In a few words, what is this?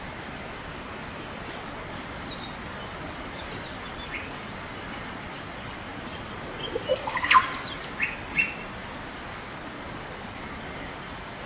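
birds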